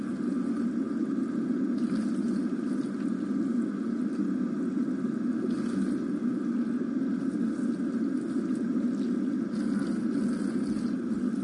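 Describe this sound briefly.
Kitchen sink faucet running steadily, its stream pouring over hair being rinsed and splashing into the sink.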